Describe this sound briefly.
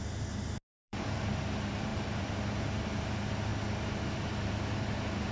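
Diesel-hauled KTM intercity passenger train at a station platform, its engine humming steadily under a broad hiss.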